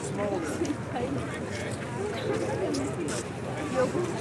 Paris, France - Tourists in front of the cathedral
A lot of tourists waiting in front of the Notre-Dame cathedral, some people giving food to the doves, a few people joking.
2 January 2019